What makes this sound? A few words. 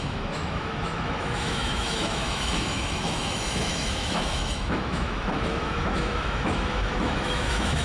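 squeal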